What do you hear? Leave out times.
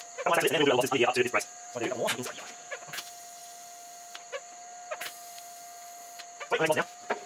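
MIG welder tack-welding steel frame tubing.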